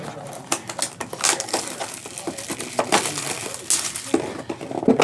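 Plastic wrapping being torn and crinkled off a sealed trading card box: an irregular run of crackles and snaps, a few sharper ones standing out.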